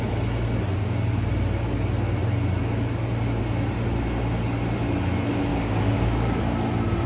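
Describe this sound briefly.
New York City subway train running through the station.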